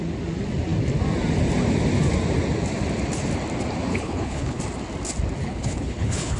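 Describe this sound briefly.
Sea surf: waves breaking and foaming over rocks and shingle, with wind buffeting the microphone.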